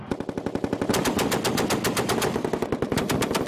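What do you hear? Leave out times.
M240 7.62 mm belt-fed machine gun firing close by in bursts of rapid automatic fire, five in all.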